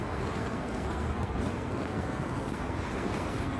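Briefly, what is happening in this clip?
Steady outdoor city background noise: an even low rumble with a few faint clicks over it.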